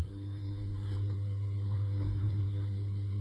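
Steady mains hum from a vintage bass amplifier left on with nothing playing through it, with a few faint knocks.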